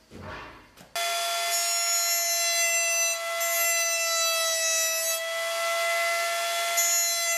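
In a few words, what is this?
router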